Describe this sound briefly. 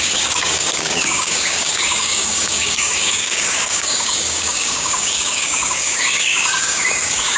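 Small birds chirping and calling over and over.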